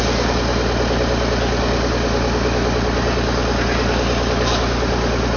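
Heavy diesel engine running at a steady idle, a continuous low drone with no change in speed.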